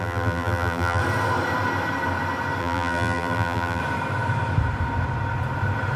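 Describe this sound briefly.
Steady rumble of a moving vehicle, with a few steady whining tones above it.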